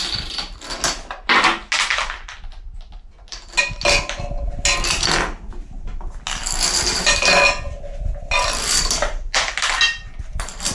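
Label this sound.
dominoes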